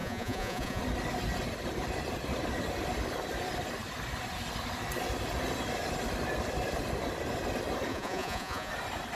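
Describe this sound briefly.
Freight train of loaded coal cars rolling past close by: a steady rolling noise of steel wheels on rail.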